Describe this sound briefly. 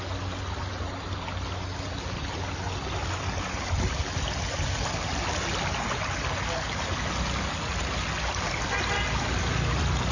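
Water of a shallow stream flowing steadily over stones, a continuous rushing with a low rumble underneath.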